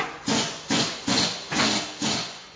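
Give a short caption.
Hammer blows on metal at a car's rear suspension arm as the rod-end joint is knocked out.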